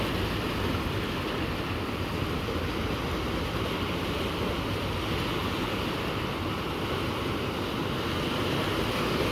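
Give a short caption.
Surf breaking and washing up the beach throughout.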